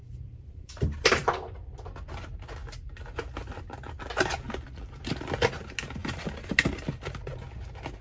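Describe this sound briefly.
Kinder Surprise eggs being unpacked by hand: foil wrappers and a cardboard box crinkling and tearing.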